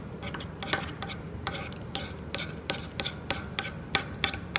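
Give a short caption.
A metal spoon stirring thick red chili-paste sauce in a ceramic bowl.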